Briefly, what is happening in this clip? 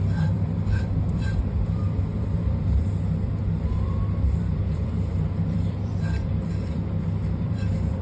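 Silicone spatula scraping roasted ground cashews and almonds out of a nonstick kadhai.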